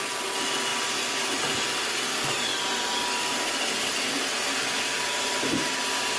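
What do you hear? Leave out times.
iRobot Roomba 637 robot vacuum running on a wooden floor, a steady whir of its suction motor and brushes.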